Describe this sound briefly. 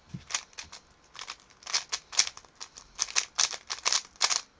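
3x3 speed cube being turned fast in a speedsolve.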